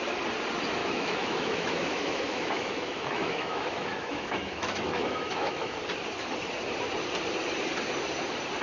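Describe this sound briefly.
SEPTA Silverliner IV electric multiple-unit commuter train approaching and passing at close range, its wheels clicking over the rail joints and the rolling noise growing louder as it reaches the camera.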